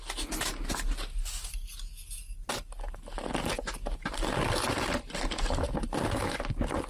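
Close-miked mouth sounds of eating somen noodles: soft wet clicks and chewing, with one sharper click about two seconds in and busier eating sounds in the second half.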